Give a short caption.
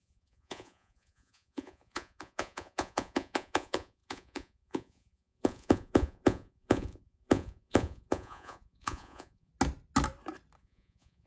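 Metal wire whisk beating thick, foamy homemade liquid soap in a plastic bowl.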